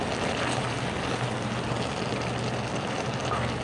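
Chopped tomatoes cooking down in a steel pot, a steady soft sizzle and hiss, with a ladle stirring through them.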